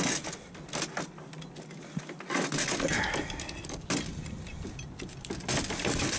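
Irregular clicks, knocks and rattles of small plastic and metal parts and wires from a dismantled oxygen concentrator, handled while being cleaned up for scrap.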